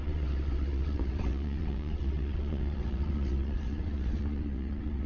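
A 2014 Ford Transit minibus's diesel engine idling steadily, heard from inside the passenger cabin as a low, even rumble.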